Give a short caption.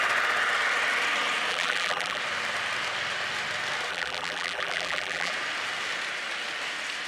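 Lionel O-gauge model freight train hauled by an EMD SD9 locomotive running on the track, a continuous whir and clatter of motor gears and wheels on rail.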